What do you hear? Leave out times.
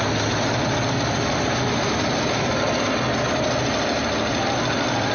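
Massey Ferguson diesel tractor running steadily under load, driving a straw reaper-chopper: a loud continuous engine drone mixed with the whirring of the chopper and the rush of chopped straw being blown into the trailer.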